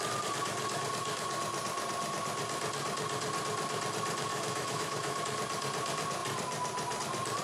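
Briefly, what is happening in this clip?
CNY E900 computerised embroidery machine stitching a design: a rapid, even needle clatter over a motor whine that shifts up and back down in pitch a few times.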